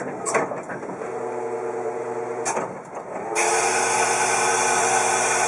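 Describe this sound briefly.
Clark GEX50 electric forklift's motor and hydraulics running: a steady multi-tone electric whine with several clicks and clunks.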